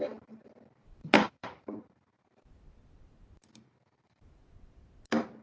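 A few sharp computer-mouse clicks, about three and a half seconds in and twice near the end, with two louder short noises close to the microphone about a second in and five seconds in.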